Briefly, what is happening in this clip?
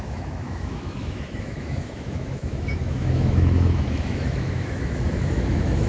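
Low rumble of road traffic.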